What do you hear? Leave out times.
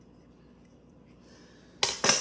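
Kitchenware clattering.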